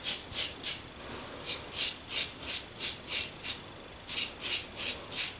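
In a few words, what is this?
safety razor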